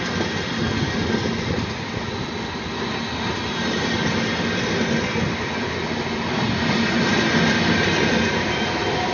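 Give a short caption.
A train of Vivalto double-deck coaches rolling slowly past, pushed by an E.464 electric locomotive at the rear. The rumble of wheels on the track grows steadily louder as the locomotive draws near, over a thin, steady, high-pitched squeal.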